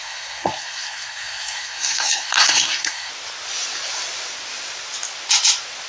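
Light plastic clicks and crinkles from handling a Kinder Joy's plastic tray and its small plastic spoon: a single tap about half a second in, a quick cluster of clicks around two and a half seconds in, and two more near the end.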